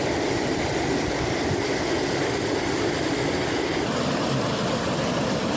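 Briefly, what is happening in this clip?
A six-metre waterfall of brown rain-swollen stream water rushing steadily over a rock face.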